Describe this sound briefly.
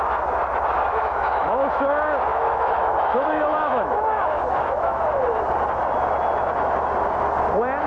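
Stadium crowd at a football game: a large crowd shouting and cheering steadily, many voices overlapping.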